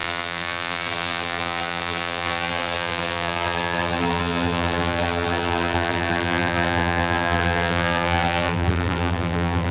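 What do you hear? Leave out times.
A high-powered car's engine accelerating hard at full throttle.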